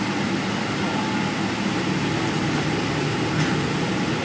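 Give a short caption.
Steady cabin rumble inside a Boeing 777-300ER taxiing, from its GE90-115B engines and the airflow.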